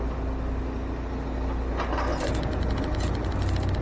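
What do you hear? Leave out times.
Truck engine running with a steady low rumble.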